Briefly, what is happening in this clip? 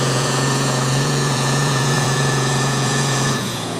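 A 12,000 lb hot farm tractor's diesel engine pulling the sled under full load, a loud, steady engine note.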